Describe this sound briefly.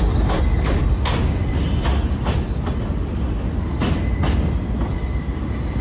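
New York City subway train running through the station, its wheels clacking sharply and rapidly over rail joints above a heavy rumble.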